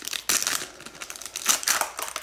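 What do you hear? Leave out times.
Foil wrapper of a Topps baseball card pack crinkling and tearing as it is opened and the cards are pulled out.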